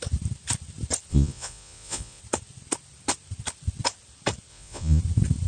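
A hoe blade chopping and scraping into dry soil and grass roots: dull thuds, heaviest near the end, amid a run of sharp ticks about two or three a second.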